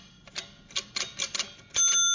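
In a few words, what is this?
pinball mechanism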